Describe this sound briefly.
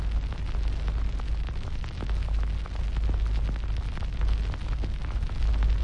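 A large fire burning: a steady deep rumble with dense crackling.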